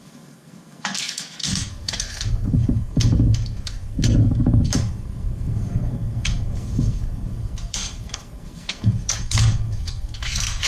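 Irregular metallic clicks and knocks as the upper and lower receivers of a Panzer AR-12 Pro 12-gauge AR-style shotgun are fitted together at the rear and the rear takedown pin is pushed in, with dull handling thuds. They start about a second in.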